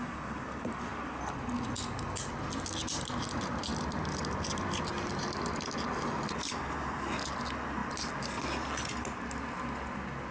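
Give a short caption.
Small crackling clicks and crinkles of thin clear cast resin being peeled and snapped away from window parts and blue silicone moulds.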